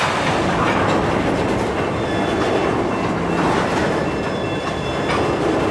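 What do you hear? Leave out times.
Freight train tank cars rolling past at trackside: a steady rumble of steel wheels on rail, with the wheels clicking over rail joints.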